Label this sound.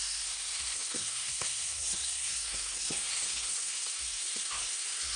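frying vegetables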